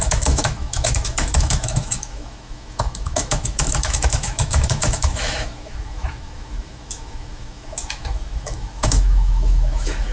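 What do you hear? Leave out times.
Typing on a laptop keyboard in quick runs of key clicks, entering a long command line.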